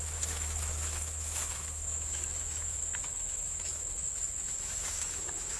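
Steady high-pitched buzzing of insects in swampy grass, with faint rustling and small ticks as vegetation is brushed through.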